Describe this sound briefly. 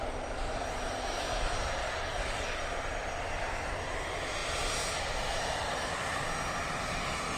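Twin-engine business jet taxiing with its rear-mounted turbofans at idle: a steady jet whine over a broad rush of engine noise.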